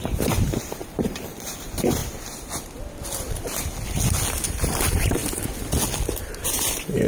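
Footsteps crunching through dry leaf litter and twigs on a forest trail, roughly one step a second.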